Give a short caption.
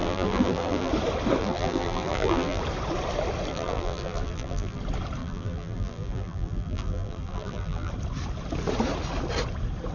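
Steady low rumble of wind and sea surf on the microphone, with close rustling and a few faint clicks from hands handling the bait and line.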